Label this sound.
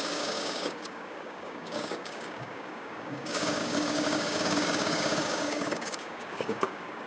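sewing machine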